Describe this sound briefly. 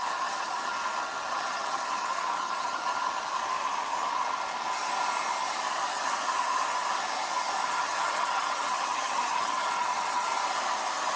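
Handheld hair dryer blowing steadily, drying freshly applied chalk paste on a silk-screen transfer.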